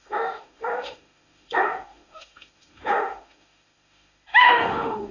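Samoyed puppy giving short barks, about six of them at irregular gaps, the loudest and longest about four and a half seconds in.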